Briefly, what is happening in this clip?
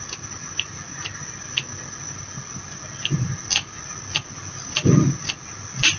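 Small scissors snipping green chillies into fine pieces: a run of short, sharp clicks as the blades close.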